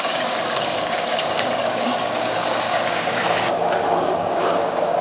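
Blended spice paste sizzling in hot oil in a wok as it is poured in and stirred with a metal spatula: a steady frying hiss.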